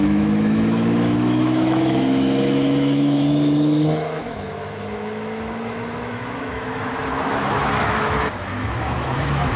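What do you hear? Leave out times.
Porsche 911 flat-six engines accelerating hard.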